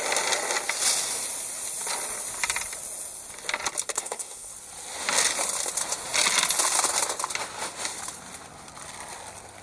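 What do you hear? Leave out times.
Drainage rock poured from a bag into the hole around a sump basin.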